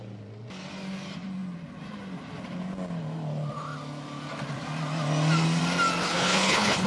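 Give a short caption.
Small hatchback race cars' engines revving hard through a cone slalom, the pitch climbing and dropping again and again as the drivers lift off and reapply throttle, in three loud surges. A few brief tyre squeals come in between.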